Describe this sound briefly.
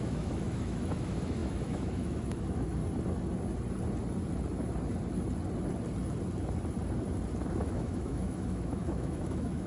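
CityCat catamaran ferry's engines running steadily under way, heard from the open rear deck as a loud, even low rumble.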